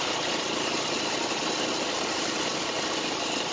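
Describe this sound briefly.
Air compressor running steadily with a constant hum and hiss, supplying air to a gravity-feed paint spray gun.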